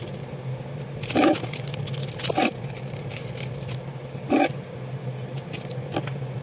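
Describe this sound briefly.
Short, sharp clicks and scrapes of plastic and metal tools being handled on a cake turntable, over a steady low hum.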